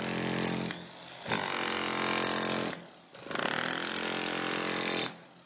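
Electric demolition hammer chipping concrete, running in bursts: three of about one and a half seconds each with short pauses between, then a brief fourth burst near the end.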